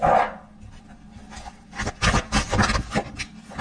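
Tarot cards being shuffled and a card drawn: a short rustle just after the start, then a quick run of card snaps and rubs from about two to three seconds in.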